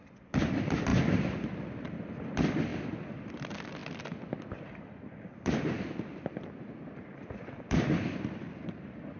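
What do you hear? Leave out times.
Aerial fireworks shells bursting overhead.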